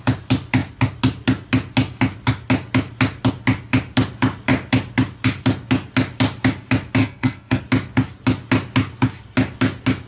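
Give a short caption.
Hands patting and slapping a round of naan dough flat on a floured countertop.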